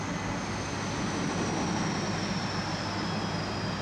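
Boeing 747-400's four turbofan engines at taxi power: a steady jet roar with a high whine that slowly falls in pitch.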